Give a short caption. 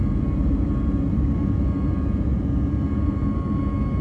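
Jet airliner cabin noise.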